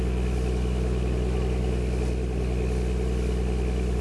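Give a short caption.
Tour boat's engine running steadily, a constant low drone heard from on deck.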